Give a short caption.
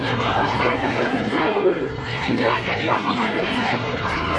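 Restaurant chatter: voices talking throughout, none of it clear words.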